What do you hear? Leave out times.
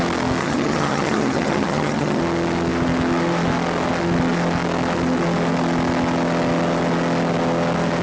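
Airboat's engine and air propeller running at speed: a loud, steady drone with a rushing noise over it.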